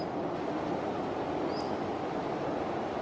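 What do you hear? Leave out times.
Steady outdoor background rumble with three short, high chirps from small birds.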